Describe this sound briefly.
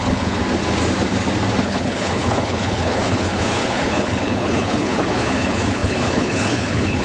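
A BNSF freight train passing at close range.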